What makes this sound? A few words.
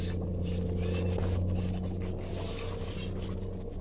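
campfire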